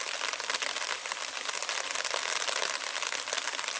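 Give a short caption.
Torrential rain falling steadily onto standing water: a dense, even hiss of countless small drop splashes.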